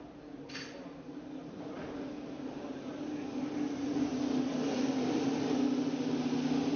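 Aprilia MotoGP race bike's V4 engine running steadily at a high idle, growing louder from about three seconds in. A sharp click comes about a second in.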